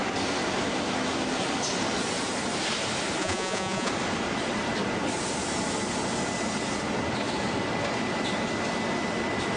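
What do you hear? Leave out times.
Rice-bagging line machinery running.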